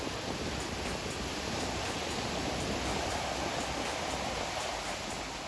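Atlantic Ocean surf: a steady wash of breaking waves, swelling a little in the middle.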